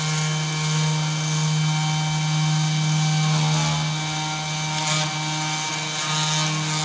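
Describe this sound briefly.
CNC2418 desktop router's spindle running with a steady hum while its 0.2 mm V-bit engraves copper-clad PCB board, the machine moving the bit along the traces.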